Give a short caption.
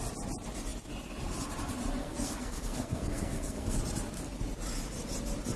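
Wax crayon rubbed on its side back and forth over paper laid on a leaf, a continuous rubbing on paper.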